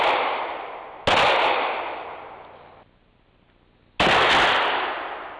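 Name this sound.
gunshot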